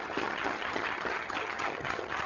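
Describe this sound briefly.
Audience applauding.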